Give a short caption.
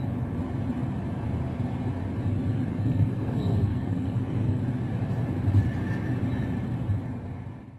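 Steady low rumble of an intercity train running, heard from inside the passenger carriage as wheels roll on the rails.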